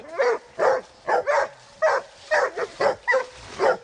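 Hog-hunting hounds barking in quick, repeated short barks, about a dozen in four seconds.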